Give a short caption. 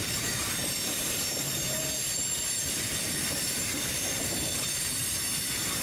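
A train running through a station, its wheels squealing on the rails with steady high-pitched ringing over a continuous rumble and rail clatter.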